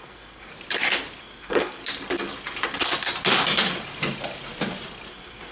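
Small hard makeup items clattering and knocking on a table as they are dropped and picked up: a string of sharp clicks and taps starting about half a second in, the loudest a little past the middle.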